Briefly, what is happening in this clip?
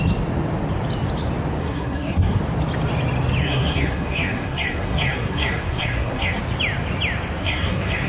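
Small birds calling and singing in a marsh.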